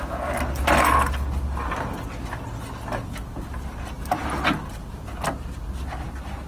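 A puppy's tie-out chain clinking and dragging over wooden deck boards as it walks, with a few sharp clicks around three to five seconds in, over a low steady rumble.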